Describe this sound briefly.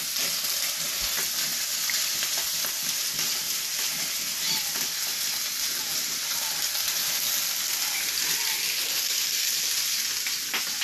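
Fish roasting over a wood fire, a faint steady sizzle with many small crackles.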